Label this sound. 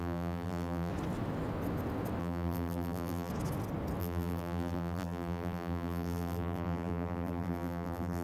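scissors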